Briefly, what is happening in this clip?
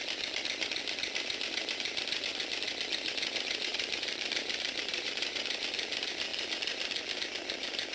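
Motorised Lego Technic V8 engine model running.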